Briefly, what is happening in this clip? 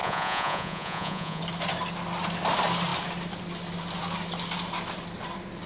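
Excavator demolishing a building.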